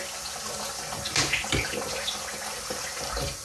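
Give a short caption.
Kitchen tap running faintly into a sink.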